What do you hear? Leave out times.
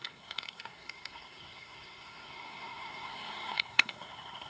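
Video camera's own mechanical noise as it zooms in: a faint steady whine with scattered small clicks.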